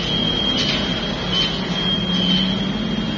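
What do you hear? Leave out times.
Steady background hum with a constant high-pitched whine running underneath.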